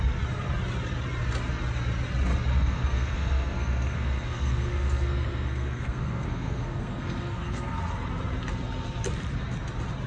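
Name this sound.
engine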